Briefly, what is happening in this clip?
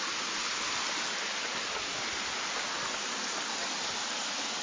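Steady rushing of a rocky stream pouring over small cascades.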